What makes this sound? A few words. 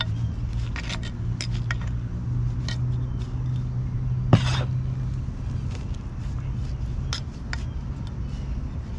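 hand trowel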